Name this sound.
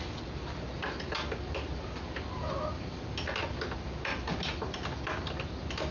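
hand tools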